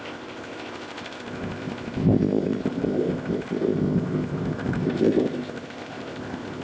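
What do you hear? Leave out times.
Single-cylinder diesel engines of Kubota walk-behind power tillers running hard under load in mud. The sound starts as one close, steady engine note.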